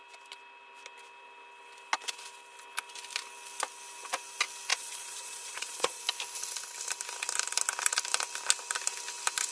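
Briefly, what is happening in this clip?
Kitchen prep sounds: scattered taps, clicks and knocks of hands, utensils and cookware in spurts, over a faint steady hum.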